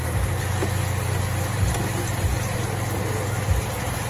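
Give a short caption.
Metal spoon stirring chicken adobo simmering in a non-stick frying pan, with occasional light knocks of the spoon against the pan over a steady low hum.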